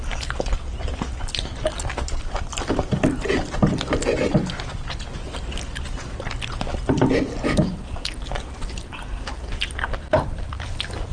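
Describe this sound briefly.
Close-up eating sounds of several people chewing and biting tandoori chicken lollipops and fried rice by hand, with frequent wet mouth clicks and smacks.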